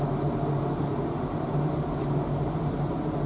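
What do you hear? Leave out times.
A car driving slowly through a ferry's enclosed vehicle deck, heard from inside the car.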